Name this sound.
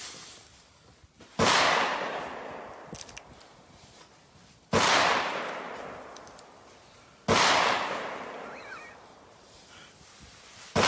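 rifle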